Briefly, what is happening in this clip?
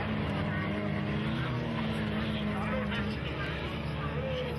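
Engines of off-road race vehicles running hard, their pitch rising and falling as they rev, with people's voices over them.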